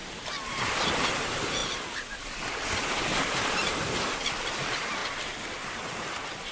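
Ocean surf washing in steadily, with seagulls giving short curving cries now and then, mostly in the first half. The surf fades out over the last couple of seconds.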